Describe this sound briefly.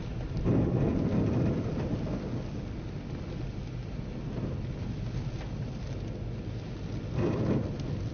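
Heavy rain on a car's windshield and body, heard from inside the moving car as a steady wash of noise with irregular louder surges.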